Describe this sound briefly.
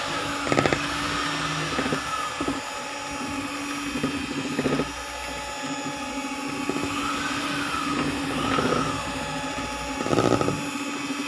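Electric hand mixer running steadily, its beaters whipping cream and condensed milk in a stainless steel bowl, with a few sharp knocks along the way.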